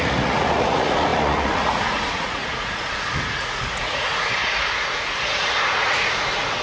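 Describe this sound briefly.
Boeing 767-200ER's twin turbofan engines running on the ground at low power, a steady rushing noise that swells and eases a few times.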